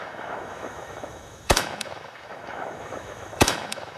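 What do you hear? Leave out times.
Single rifle shots from a Fulton Armory M16A2-pattern AR-15 firing .223 55-grain rounds.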